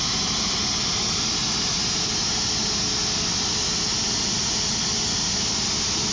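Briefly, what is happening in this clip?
Steady rush and hiss of a high-pressure water jet from a fire engine's roof-mounted water-and-foam monitor, over the continuous drone of the MAN TGM 18.340 fire engine's diesel running its fire pump.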